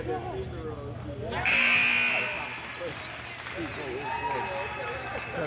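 Voices and chatter from a gymnasium crowd at a basketball game, with a sudden loud burst of noise about one and a half seconds in that fades over about a second.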